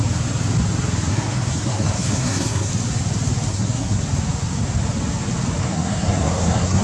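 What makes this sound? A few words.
background rumble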